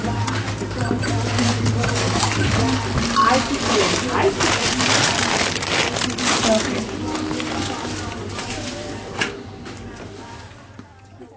Ruppichteroth, inside supermarket - Ruppichteroth, inside super market 2
(recording continues)
recorded july 1st, 2008.
project: "hasenbrot - a private sound diary"